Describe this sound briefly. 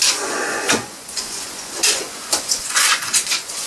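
Utility-knife blade trimming wet window tint film along the window frame: irregular short scratchy cuts and small clicks of the blade and guide card against the frame.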